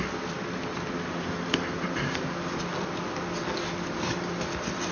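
Cardboard box and packing material being handled during unboxing: scattered light rustles and taps over a steady low hum.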